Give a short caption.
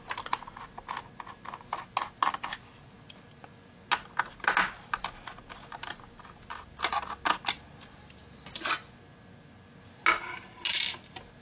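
Small metallic clicks and taps of a precision screwdriver working the bottom-case screws out of a MacBook Pro A1708's aluminium case, coming in irregular clusters with short pauses between them.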